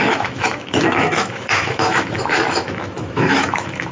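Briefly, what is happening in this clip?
A metal spoon stirring thick tomato masala frying in a pan, scraping through the paste and knocking against the pan at uneven intervals.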